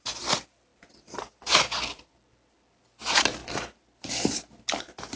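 Pages and covers of old paperback books being handled and turned: a series of short, faint papery rustles.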